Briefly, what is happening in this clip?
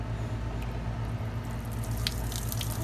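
Water from a running garden hose splashing and dripping onto a wet concrete patio.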